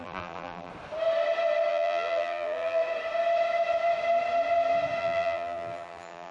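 A train sounds one long, steady warning note for about four and a half seconds. The note starts about a second in and stops near the end. It acknowledges a person in a hi-vis vest standing by the track.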